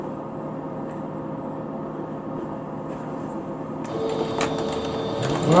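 Singer computerized sewing machine: a faint steady hum, then a steady tone about four seconds in, then near the end the motor speeds up with a quickly rising whine as stitching resumes.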